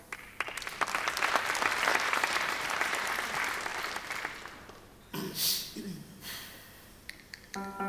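Audience applauding for a few seconds, then dying away. Near the end a steady held note with several overtones begins.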